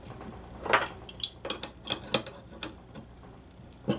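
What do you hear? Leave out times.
Metal-on-metal clicks and clinks of an adjustable wrench and a small gear puller being fitted and turned on a model glow engine's front end. Irregular light clicks.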